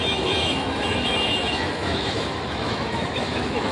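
Steady city street noise, mostly traffic, with a brief high whine in the first two seconds.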